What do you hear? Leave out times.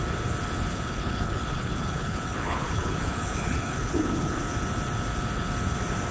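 Steady background noise of the recording: a low rumble with hiss and a couple of faint steady hum tones, with no distinct events.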